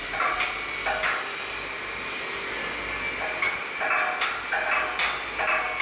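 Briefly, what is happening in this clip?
Hydraulic press-type die spotting machine running with a steady high whine while its upper platen lifts and its table moves out.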